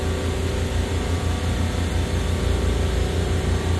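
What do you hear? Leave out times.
Supermarket refrigeration compressor rack running: a loud, steady machine hum with a strong low drone.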